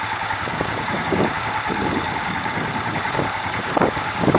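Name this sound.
ATV engine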